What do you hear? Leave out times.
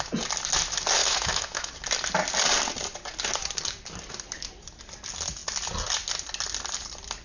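Plastic cellophane wrapper of a Panini Prizm football cello pack crinkling as gloved hands tear it open and pull the cards out.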